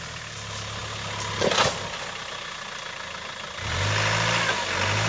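Off-road 4x4's engine running low, with a sharp knock about one and a half seconds in, then revving up about three and a half seconds in and held under load as the truck climbs a steep dirt bank.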